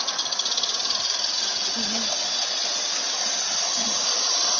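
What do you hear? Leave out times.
Live-steam garden-scale locomotive hauling coaches and wagons along the track, with a steady hiss of steam and the rattle of wheels on rail.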